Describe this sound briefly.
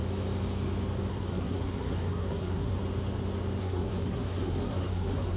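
Steady low hum with faint hiss: background room tone, with no other sound.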